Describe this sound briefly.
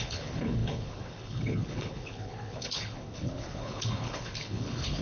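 Close-up eating sounds: chewing with scattered wet mouth clicks and smacks as rice and greens are eaten by hand.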